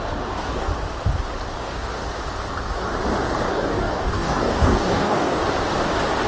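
Sea waves washing on the shore in a steady rush that swells a little about halfway through, with wind buffeting the microphone in low rumbles.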